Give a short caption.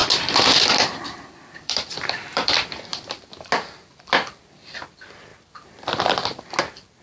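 Plastic treat bag crinkling and rustling in bouts with short silent gaps.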